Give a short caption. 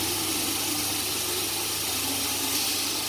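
Automatic band saw log-cutting machine running and slicing a toilet paper log into maxi rolls: a steady mechanical sawing noise over a low hum.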